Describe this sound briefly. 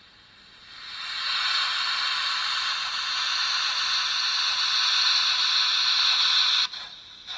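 Sampled steam-locomotive sounds from the DCC sound decoder in an H0 Gr.685 model locomotive, played through its small speaker.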